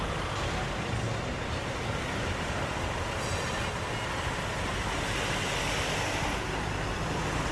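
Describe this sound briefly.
Lisbon Carris trams running along the street rails amid city traffic.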